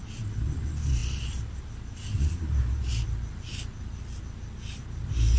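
Felt-tip marker rubbing across a person's skin in short scratchy strokes, about eight of them, the loudest a little before the end.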